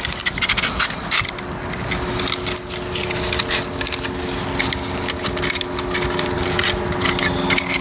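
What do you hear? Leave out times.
Sharp metal clicks and scraping from a ratcheting piston ring compressor as its steel band is fitted and clamped around a piston and its rings.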